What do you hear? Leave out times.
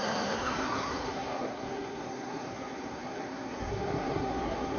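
Mazak CNC lathe running a part with flood coolant spraying.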